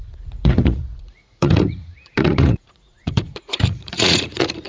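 Crossbow parts set down one after another on a plastic folding table: three heavy thunks about a second apart, then a quicker run of knocks and clatter near the end.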